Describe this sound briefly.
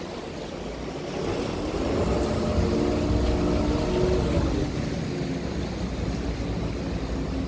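Motorboat engine running under way, with the rush of water and wind over the boat.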